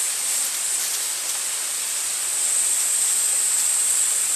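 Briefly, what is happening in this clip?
Steady forest ambience: an even hiss with a constant high-pitched drone, ending in a brief knock of camera handling.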